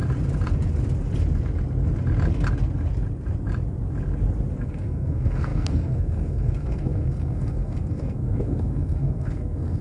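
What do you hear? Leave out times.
Steady low rumble of a vehicle being driven: engine and road noise.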